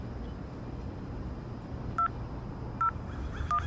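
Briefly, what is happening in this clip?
Smartphone keypad dialling tones.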